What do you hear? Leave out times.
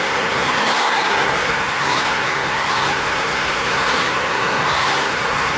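Inside a car driving through heavy rain: a steady hiss of rain and wet tyres on the road.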